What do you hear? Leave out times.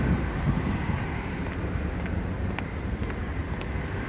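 Road traffic on the adjacent street: a steady wash of engine and tyre noise.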